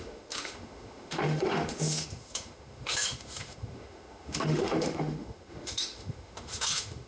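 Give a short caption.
Sheet-steel panels clanking and ringing as they are handled and folded in a cast-iron bending press.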